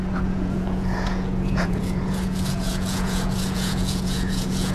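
Chain-cleaning brush scrubbing a Royal Enfield Hunter 350's drive chain in quick strokes, about four or five a second, that start about two seconds in, over a steady low hum.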